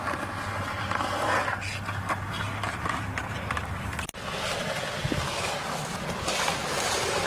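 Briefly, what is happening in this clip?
Skateboard wheels rolling on smooth concrete, a continuous rolling rumble broken by a few sharp clacks of the board hitting the ground.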